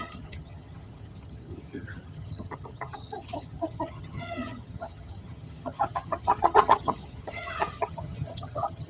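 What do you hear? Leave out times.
Chicken clucking.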